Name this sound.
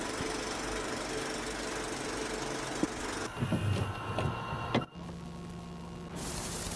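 tape static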